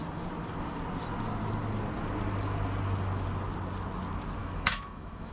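Two sharp metallic clinks near the end, about a second apart, as a screwdriver and small carburetor parts knock against metal during the disassembly. Under them is a steady background with a low hum that swells and fades in the middle.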